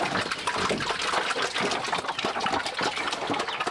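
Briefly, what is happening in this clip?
Chickens clucking.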